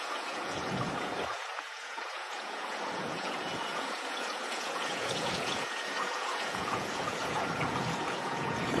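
Wind buffeting the microphone: a steady rushing noise with irregular low gusts that swell and fade every second or so.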